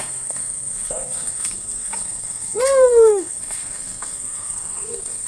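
A cat meows once, a single falling call lasting under a second, about halfway through. A steady high-pitched whine runs underneath.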